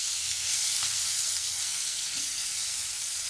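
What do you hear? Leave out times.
Chopped onions sizzling as they go into hot mustard oil in a nonstick pan, loudest as they land and easing off gradually, while a silicone spatula stirs them.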